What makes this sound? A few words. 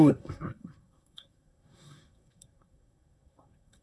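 human groan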